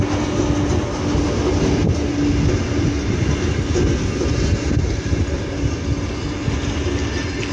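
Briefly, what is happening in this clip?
VR Sr1 electric locomotive and its double-deck night-train coaches passing close by: a steady rumble of wheels on rail with irregular knocks as the wheels cross rail joints.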